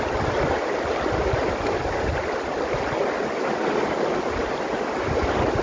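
Fast-flowing river rushing over stones, a steady even noise, with wind gusting on the microphone and briefly loudest near the end.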